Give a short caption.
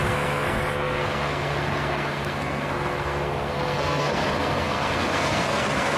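Small waves washing onto a sandy beach.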